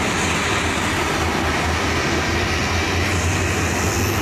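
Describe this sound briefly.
Twin-turboprop Dornier 228 landing and taxiing past close by.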